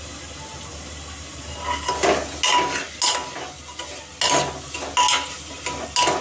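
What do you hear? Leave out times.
Paneer and peas frying in masala in a pressure cooker, stirred with a steel spoon: a steady sizzle.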